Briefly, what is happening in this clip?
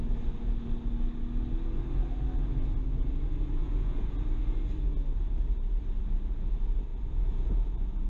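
2007 BMW 335i's twin-turbo inline-six heard from inside the cabin under hard driving, its pitch rising in several long pulls and falling away between them, over heavy wind and road noise on the microphone.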